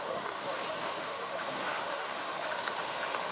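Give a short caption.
Methanol-fuelled glow engine of an RC model Cherokee airplane idling steadily on the ground.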